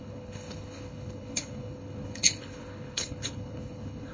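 A spanner clicking against a nylock nut as it is tightened down on a Gold Valve cartridge emulator's spring-preload adjuster: four short, sharp metallic clicks, the loudest about halfway through.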